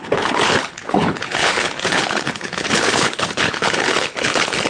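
Foil blind bag crinkling and crackling as hands pull it from its cardboard box and tear it open.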